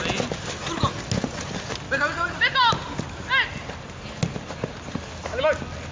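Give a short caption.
Football players' running footsteps and ball kicks on an artificial-turf pitch, with several short shouts from the players.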